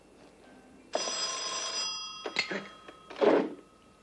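A telephone bell ringing in one burst of about a second, starting about a second in, its tones lingering faintly afterwards. A short, loud burst of another sound follows near the end.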